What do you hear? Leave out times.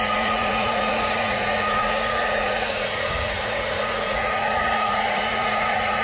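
Handheld hair dryer running steadily, blowing on a wet kitten's fur: an even rush of air with a steady hum and a higher whine.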